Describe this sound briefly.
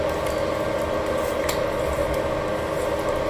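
Battery-powered electric spice grinder running steadily as it grinds seasoning into a wok of simmering shrimp, with a few faint clicks.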